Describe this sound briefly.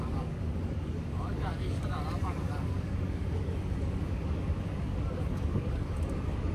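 Bus engine running steadily with a continuous low drone and road noise.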